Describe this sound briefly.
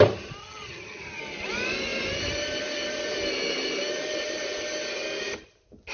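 Ryobi cordless drill running in two long runs, with a sharp knock in the short gap between them, its motor pitch shifting as it drives a fastener through a plastic fender flare into the wheel guard.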